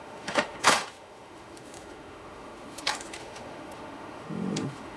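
Plastic parts of an IBM ProPrinter III cracking and snapping loose as the printer is pried apart by hand: two sharp snaps about a second in, and another about three seconds in.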